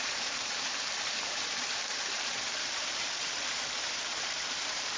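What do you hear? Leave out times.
A small waterfall and stream rushing steadily.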